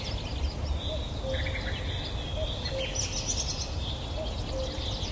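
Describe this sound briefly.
Several songbirds singing at once: overlapping rapid trills and chirping phrases, over a low steady rumble.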